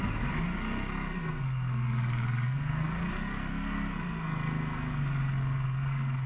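Racing powerboat's engine running under way, its pitch rising and dropping back twice, then holding steady, with a steady hiss of water and wind over it.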